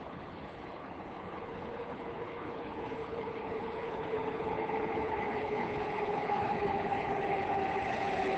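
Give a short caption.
Hokuriku Shinkansen E7/W7 series train pulling in along the platform and braking.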